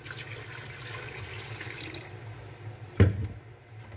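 Water poured from a jug into a metal pot of fried mutton, splashing over the meat and oil: the half litre of water added to the nihari. About three seconds in there is a single sharp knock.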